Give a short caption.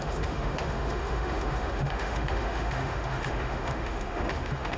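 Small screwdriver turning a screw into the plastic housing of a Tickle Me Elmo giggle box: a few scattered small clicks and creaks over a steady low hum.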